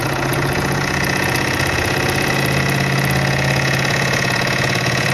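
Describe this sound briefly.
Toy live steam engine of a 1937 Doll No. 348 steam plant, a single-cylinder horizontal engine, running steadily on steam with a hiss, growing louder through the stretch.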